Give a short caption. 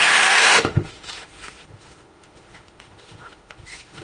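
Handheld McCulloch steam cleaner hissing as steam is released through its cloth-wrapped nozzle onto an old vinyl decal to soften it for peeling.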